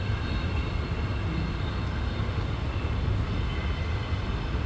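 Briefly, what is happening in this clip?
Passenger train running steadily, heard from inside the carriage.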